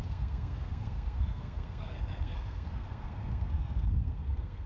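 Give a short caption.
Police motorcycle engines running as the bikes move off, over steady street traffic: a continuous low rumble.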